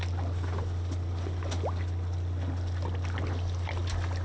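Boat engine idling, a steady low hum, with faint scattered ticks and splashes above it.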